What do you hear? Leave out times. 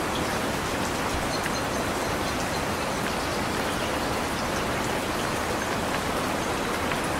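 Steady rain: an even hiss of falling rain with a few faint scattered drop ticks.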